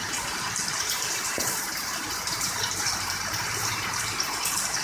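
Rain falling steadily, with water gushing and splashing onto wet concrete steps and a puddle.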